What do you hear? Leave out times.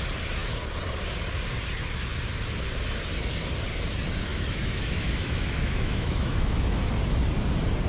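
Distant roar of a Falcon 9 rocket's nine Merlin engines during ascent.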